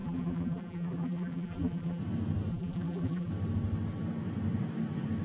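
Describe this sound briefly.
Steady low rumble with a faint hiss, the live ambient sound from the rocket's launch pad, holding even throughout.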